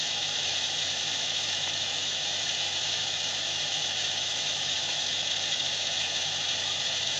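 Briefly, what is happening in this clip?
Steady whirring, humming mechanical background noise, like a motor running, with a few faint clicks.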